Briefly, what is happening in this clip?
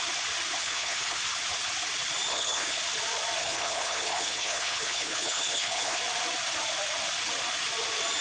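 Small ditch of muddy water flowing with a steady rushing hiss.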